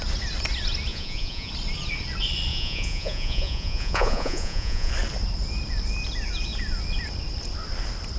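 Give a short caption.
Outdoor pond ambience: a steady high insect drone with scattered short bird chirps.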